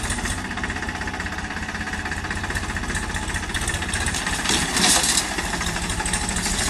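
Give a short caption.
Powertrac 50 tractor's diesel engine running steadily with an even low chugging as the tractor works through a flooded paddy field.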